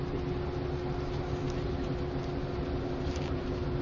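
Cabin noise of a coach bus travelling at highway speed: a steady drone of engine and road noise with a constant low hum.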